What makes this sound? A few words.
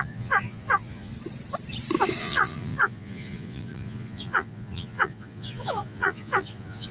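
francolin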